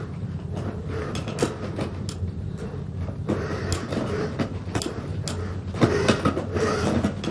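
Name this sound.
motion platform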